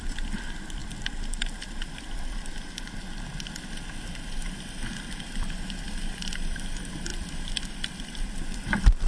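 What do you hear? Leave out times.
Muffled underwater noise through a GoPro's waterproof housing: a steady low rumble of water moving past the camera.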